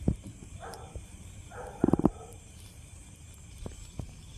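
Insects chirping in a steady high drone, with a single short, loud animal call about two seconds in.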